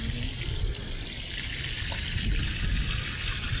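Water sprinkling from the rose of a plastic watering can onto loose, freshly turned soil: a steady, soft hiss.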